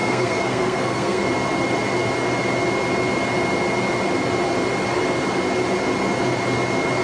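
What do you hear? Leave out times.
AOKE CNC flatbed cutting plotter running as it kiss-cuts a printed vinyl sticker sheet: a steady machine drone with a constant high whine over it, from the vacuum hold-down bed's blower and the moving cutting head.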